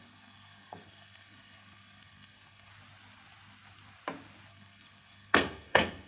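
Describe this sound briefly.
A wooden spoon knocking against the rim and sides of a speckled nonstick pan while rice pilaf is stirred and fluffed. There are a few scattered single knocks.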